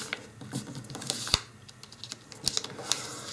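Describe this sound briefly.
A square of origami paper being folded and creased by hand: scattered soft rustles and crisp scratching strokes as the fingers slide along and press the fold.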